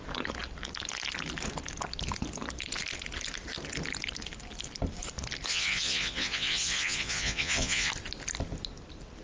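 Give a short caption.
Close-miked chewing of jajangmyeon (black bean noodles in thick sauce).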